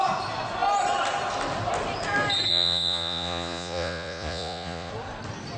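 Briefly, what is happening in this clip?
Basketball game sounds in a large gymnasium: a ball bouncing on the wooden court, with players' and spectators' voices echoing through the hall.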